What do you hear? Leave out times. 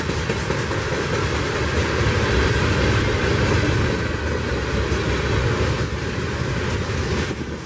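Herzog ballast hopper cars of a freight train rolling past: a steady rumble of steel wheels on the rails, with a continuous rapid clatter of wheels over rail joints that swells and fades slightly as the cars go by.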